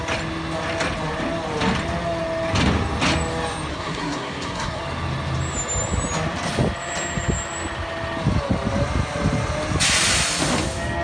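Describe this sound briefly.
Automated side-loader garbage truck running, with a steady whine over its engine and repeated knocks and clatters of the arm and cart.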